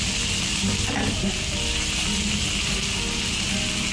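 Food sizzling steadily in hot oil in a pan.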